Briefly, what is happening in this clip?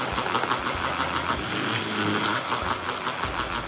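Electric hand mixer running steadily, its beaters creaming butter and sugar in a plastic bowl.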